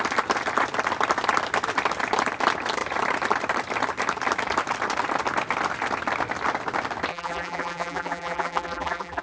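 Applause: many hands clapping steadily, fading out near the end.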